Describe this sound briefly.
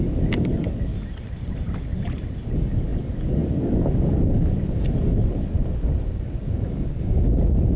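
Wind buffeting the camera microphone.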